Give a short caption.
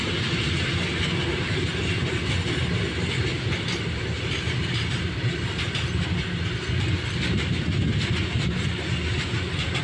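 Freight train rolling past on the adjacent track: a steady rumble of wagons with wheels clattering over the rail joints.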